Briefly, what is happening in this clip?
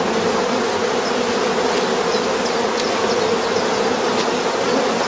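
Steady buzzing of a crowded queenless honey bee starter colony, the loud hum of orphaned bees.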